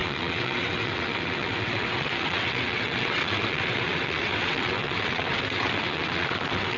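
Steady background hiss with a faint low hum, broken by a few faint short clicks.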